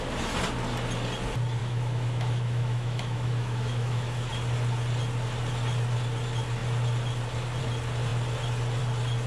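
A steady low machine hum that gets louder about one and a half seconds in, with a few light handling knocks near the start.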